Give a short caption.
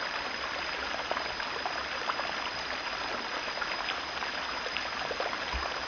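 Shallow stream water running steadily over rocks.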